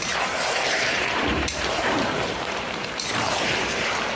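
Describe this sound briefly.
A thick vegetable and fish-head curry sizzling in an open pan, the hiss swelling and easing several times. There are a few sharp clicks of metal on the pan along the way.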